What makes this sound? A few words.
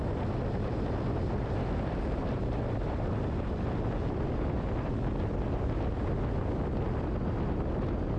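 motorcycle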